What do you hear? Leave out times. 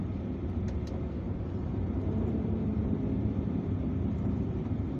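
Heavy truck's diesel engine running under way with a loaded trailer, heard from inside the cab along with road noise.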